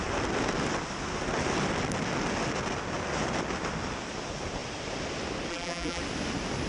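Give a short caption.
Motorcycle riding fast, its engine mostly buried under heavy wind rush on a helmet-mounted camera.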